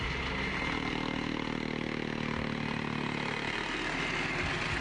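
Chaff cutter running steadily while fresh green grass is fed into it and chopped.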